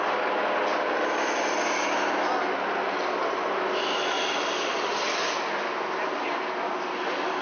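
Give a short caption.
Steady background chatter of many people talking at once.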